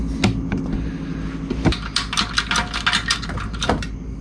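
Sharp clicks and taps from hands working at a car door's hinge pillar: a few single knocks, then a quick, uneven run of light clicks lasting about a second and a half, over a steady low hum.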